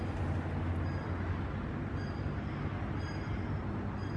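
Handtmann VF200B vacuum filler running: a steady mechanical hum with a strong low tone.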